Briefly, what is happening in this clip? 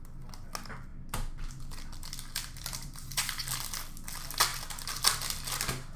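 Foil hockey card pack wrapper crinkling as it is handled and torn open by hand, with the cards inside rustling, in several bursts.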